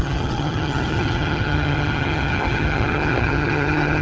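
Inside a Kawasaki–CRRC Sifang CT251 metro train as it starts pulling away from a station: a low rumble with several electric traction-motor whines that rise slowly in pitch as the train accelerates.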